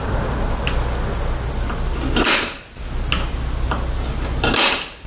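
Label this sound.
hand tool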